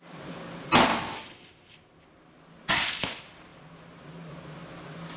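Two gunshots about two seconds apart, each a sharp crack with a short echoing tail, the second followed closely by a fainter crack.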